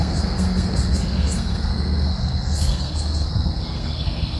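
Insects buzzing in a steady, even high drone from the wooded riverbank, over a low steady rumble.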